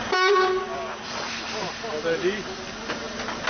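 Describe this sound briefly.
Iveco city bus reversing slowly.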